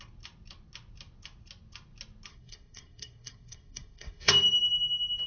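Mechanical kitchen timer ticking about four times a second, then its bell dings once about four and a half seconds in and rings on, slowly fading.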